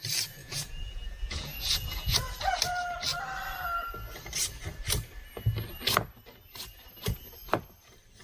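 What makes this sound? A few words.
bamboo scraping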